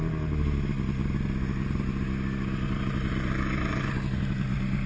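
Snowmobile engine easing off at the start, its pitch falling, then running steadily at a low, even speed.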